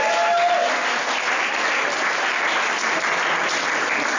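Audience applauding steadily, with a few voices calling out in the first second.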